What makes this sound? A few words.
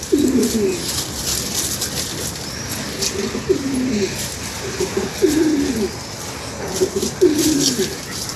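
pigeon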